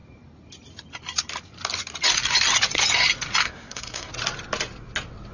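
A quick run of light metallic clinks and rattles that builds to its loudest about two and a half seconds in, then thins to a few scattered clicks before stopping.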